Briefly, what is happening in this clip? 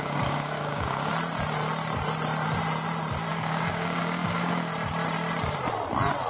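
Petrol chainsaw running steadily at high revs as it cuts into the base of a standing tree trunk.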